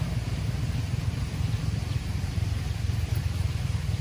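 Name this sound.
engine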